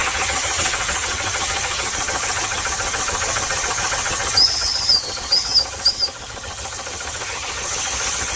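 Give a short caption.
Vintage Märklin toy steam engine driven by compressed air instead of steam.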